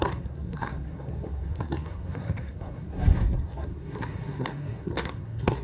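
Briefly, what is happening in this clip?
A person chewing food close to the microphone, with irregular wet mouth clicks and smacks, over a steady low hum.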